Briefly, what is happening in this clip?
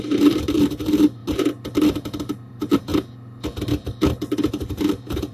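Hard disk drive inside a Dell Dimension 4700 desktop working: rapid clicking and rattling bursts of head seeks.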